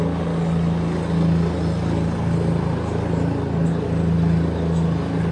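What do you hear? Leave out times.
Helicopter hovering nearby, its engine and rotors making a loud, steady, unbroken low hum.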